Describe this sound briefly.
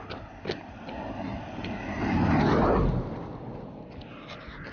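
A runner's footsteps and breathing picked up by a hand-held phone, with knocks and rubbing from the phone itself.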